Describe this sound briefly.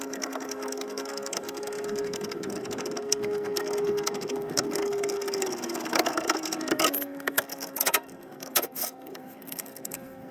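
Scattered metal clicks and clinks of a socket, bolt and washer being handled and turned by hand under a car, over a steady hum that drops in pitch a couple of times.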